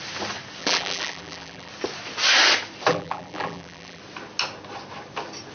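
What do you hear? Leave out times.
Light knocks and clicks of metal handling as a dial test indicator on its stand is picked up and set on a lathe carriage, ready to check the spindle for runout.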